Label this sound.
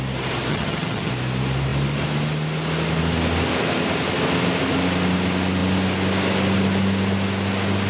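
car engine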